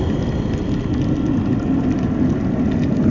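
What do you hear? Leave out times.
Underwater ambient noise picked up by a dive camera: a steady rushing hiss and rumble of water.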